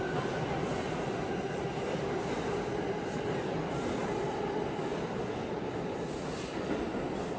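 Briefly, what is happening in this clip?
R179 subway train pulling out of the station. The motors whine in rising tones as it picks up speed, over the rumble and clatter of wheels on rail, and the noise fades as the last cars leave.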